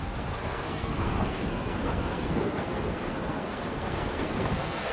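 Shallow ocean surf washing and foaming over the beach in a steady rush, with wind buffeting the microphone.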